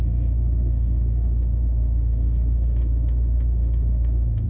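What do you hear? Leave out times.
Car cabin noise while driving: a loud, steady low rumble of engine and road.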